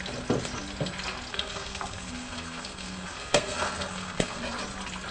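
Small fish sizzling as they fry in a metal wok, with a metal spatula scraping and clinking against the pan a few times as they are turned.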